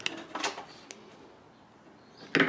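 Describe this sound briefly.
Hand tools handled on a wooden workbench: a few sharp clicks from a wire stripper working on insulated wire.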